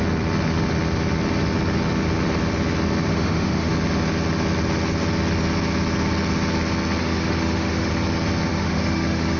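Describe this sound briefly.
Small aircraft engine running steadily in flight, its pitch holding constant throughout.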